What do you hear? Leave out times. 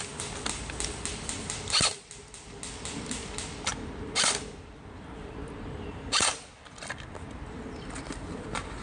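Airsoft guns firing single shots.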